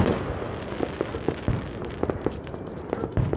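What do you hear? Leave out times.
Aerial fireworks bursting in an irregular string of bangs.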